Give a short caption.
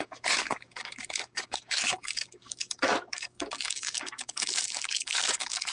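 A Topps Museum Collection baseball card pack being torn open by hand.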